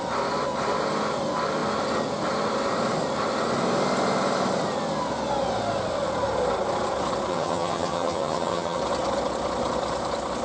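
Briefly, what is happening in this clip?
Solaris Urbino 15 III city bus engine idling, heard from underneath the bus.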